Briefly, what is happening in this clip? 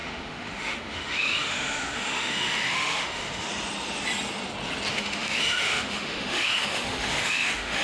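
Radio-controlled MCD XR5 car with a 20S brushless SSS 230KV electric motor driving laps. Its motor whine rises and falls over and over as it speeds up and brakes, with tyre noise on the asphalt.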